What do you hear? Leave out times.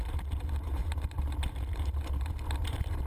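Mountain biking heard through an action camera's microphone: a steady low wind rumble, with the rattle and crunch of tyres and bike over a stony gravel track.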